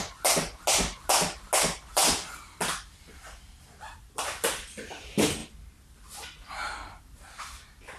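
Skipping rope turning, the rope slapping the rubber floor mat at each jump in an even rhythm of about two and a half slaps a second, stopping about two and a half seconds in. Two single slaps follow, about four and a half and five and a half seconds in.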